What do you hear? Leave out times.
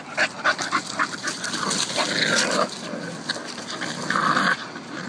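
Dogs play-wrestling.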